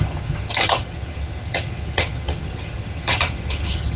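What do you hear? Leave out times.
Scattered sharp clicks and taps, about eight in all.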